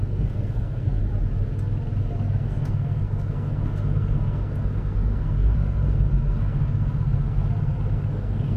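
Steady low rumble of city street traffic, with cars passing and idling.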